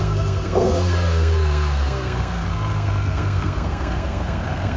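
Two-stroke engine of a 2002 Polaris Virage TX personal watercraft running at a fast idle on freshly rebuilt Keihin CDK2 carburetors, its pitch drifting up and down slightly, with a short louder burst about a second in.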